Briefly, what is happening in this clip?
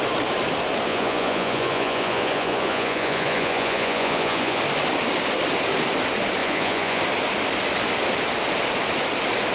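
Steady rush of shallow river rapids churning over rocks.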